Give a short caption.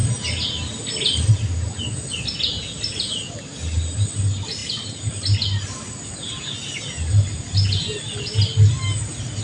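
Small birds chirping in short, quick clusters, again and again, over a steady faint high tone. Low rumbles on the microphone come and go underneath.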